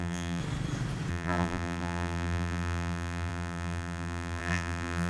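A few short animal calls: a brief high note near the start, then two short harsh calls about one and a half seconds in and near the end, over a steady low hum.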